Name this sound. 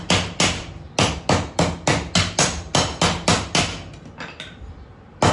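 hammer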